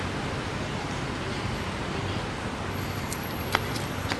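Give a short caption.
Steady low rumbling outdoor background noise.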